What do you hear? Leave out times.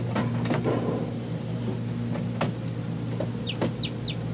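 Newly hatched chicks peeping inside an incubator: scattered short, high peeps among many small clicks and taps from chicks moving over the wire floor and eggshells, over a faint steady hum.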